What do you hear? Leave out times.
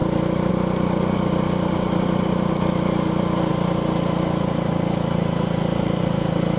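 Steady machine drone at an unchanging pitch and level, running without a break.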